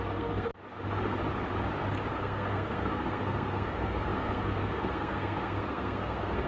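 Curry leaves, cumin and mustard seeds sizzling in hot oil in a steel pan, a steady hiss. It cuts out for a moment just under a second in, then carries on.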